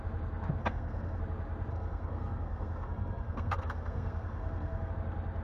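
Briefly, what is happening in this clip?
Can-Am Defender HD10 side-by-side's Rotax V-twin running at low, steady revs as it crawls over rough trail, heard from inside the cab, with scattered sharp knocks and rattles.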